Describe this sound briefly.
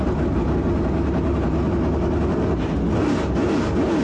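Dirt late model race car engine running hard on a dirt track, its pitch rising and falling over and over as the throttle is worked on and off.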